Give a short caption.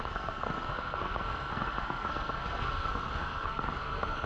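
Motorcycle riding along a road, heard from a handlebar-mounted camera: a steady low rumble of wind buffeting the microphone over the engine and road noise, with a steady high-pitched whine.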